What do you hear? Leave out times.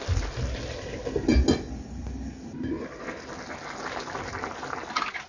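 Mussels simmering in spicy sauce in a frying pan, a faint steady bubbling hiss.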